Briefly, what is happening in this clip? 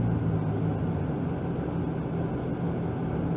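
Steady engine hum and road noise inside the cabin of a 1999 Toyota Camry while driving.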